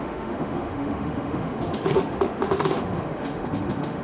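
A quick run of hard plastic clicks and taps as a TV remote control is set down on a coffee table, then a few lighter clicks near the end.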